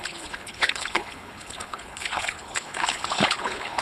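Small, irregular splashes and sloshing of shallow water as a Pekin duck dips her bill and head in, dabbling for minnows, with a few sharper splashes about a second in and between two and three seconds.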